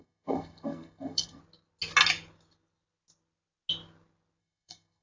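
Slotted metal spatula clinking and scraping against a cast-iron wok as fried tofu rolls are lifted out of the oil to drain: a series of short clatters, the loudest about two seconds in.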